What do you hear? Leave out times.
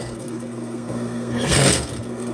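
Industrial sewing machine stitching in short bursts.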